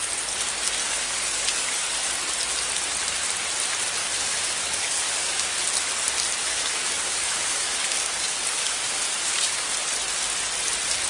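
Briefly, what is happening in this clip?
Steady hiss with a few faint scattered ticks and a faint low hum underneath.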